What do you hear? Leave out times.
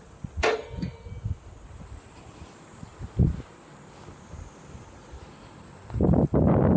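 Handling noise from a phone.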